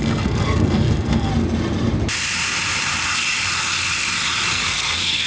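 A bandsaw cutting a wood-and-resin knife handle block. Then, about two seconds in, it switches abruptly to a belt grinder sanding the block with a steady hiss.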